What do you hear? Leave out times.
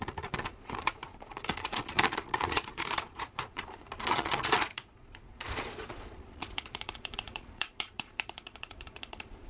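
Plastic blister packaging crinkling and crackling as a battery-operated toy is pulled out of it by hand.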